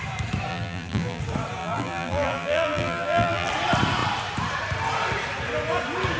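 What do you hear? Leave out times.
Basketball being dribbled on an indoor gym floor, a run of short bounces, among players' voices calling out on court.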